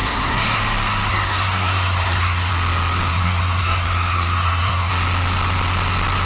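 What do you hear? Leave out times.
Motorcycle engine running hard at track speed, heard from an onboard camera.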